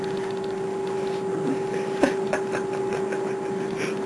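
A steady, even hum over room hiss, with a couple of brief clicks about two and a half seconds in.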